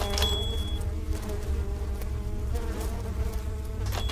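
Low, steady buzzing drone under the closing credits, with a typewriter-style keystroke clack and bell ding about half a second in and again near the end.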